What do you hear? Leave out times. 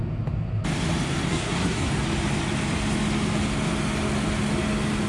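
Claas combine harvester with its Vario 1080 header running close by while cutting the crop.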